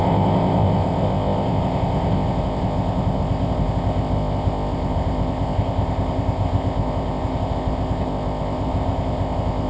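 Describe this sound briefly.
Cessna 172N Skyhawk's four-cylinder Lycoming engine and propeller droning steadily in flight on approach.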